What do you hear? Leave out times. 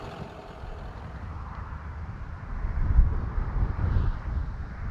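A pickup truck towing a flatbed trailer drives by.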